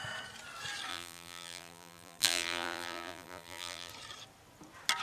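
A metal spatula stirring chili powder into simmering broth in a steel wok, the liquid sloshing, with two sudden louder sounds, the loudest about halfway through and another near the end. Chickens clucking in the background.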